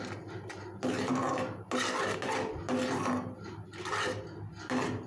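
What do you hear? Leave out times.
Steel spoon scraping around the bottom and sides of a thick aluminium kadai, stirring a thick melted white-chocolate and condensed-milk fudge mixture.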